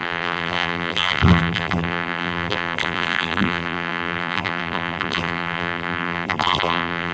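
Scattered clicks and light metallic clatter from a small homemade toy tractor model being handled and set down on a cloth, with the sharpest knock about one and a half seconds in and a short burst of clatter near the end.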